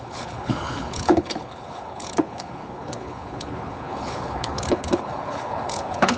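Scattered sharp metallic clicks and clinks of a chrome hand ratchet with an extension and socket, fitted onto and worked on a 10 mm thermostat-housing bolt, over a steady background rush of noise.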